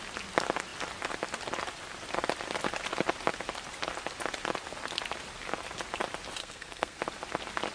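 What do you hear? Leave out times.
Steady rain: an even hiss with many sharp, separate drop hits throughout.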